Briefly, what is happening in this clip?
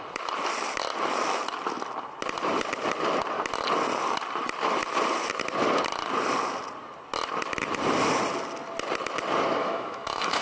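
Professional fireworks display heard from right at the launch site: a dense, continuous barrage of shots firing and bursting, many sharp bangs overlapping with crackling over a steady hiss.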